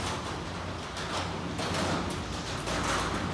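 Wax cappings being scraped off a honeycomb frame with a plastic uncapping scratcher: irregular scratching.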